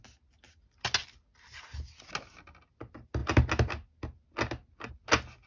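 Cardstock and a wooden-mounted rubber stamp being handled on a cutting mat as a card base is turned over and set down: a string of light knocks and taps, a few scattered at first and then several in quick succession in the second half.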